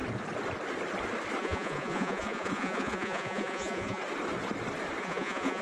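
Steady rush of a fast-flowing river current close at hand.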